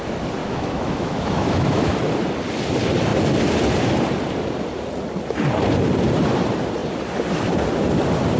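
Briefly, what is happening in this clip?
Wind buffeting the microphone over choppy open sea, with the rush of waves rising and falling in repeated surges.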